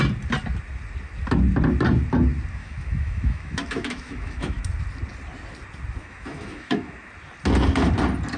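Camping gear being shifted and pulled out of a pickup truck bed: clusters of thunks and knocks as items are moved and a hard black case is slid out over the ribbed plastic bed liner, loudest near the start, around one and a half seconds in, and near the end.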